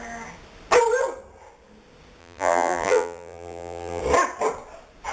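Yellow Labrador retriever barking, about six loud barks at uneven spacing.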